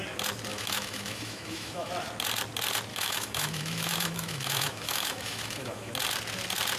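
Camera shutters clicking repeatedly at irregular intervals, some singly and some in quick runs of continuous shooting.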